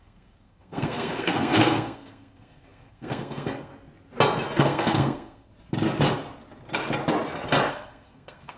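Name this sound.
sheet metal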